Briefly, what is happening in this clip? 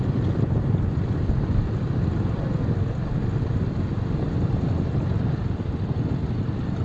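Motorcycle engine running steadily at low road speed on a rough dirt road.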